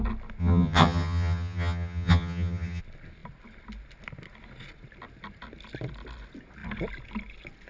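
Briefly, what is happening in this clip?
Underwater sound picked up by a diver's camera.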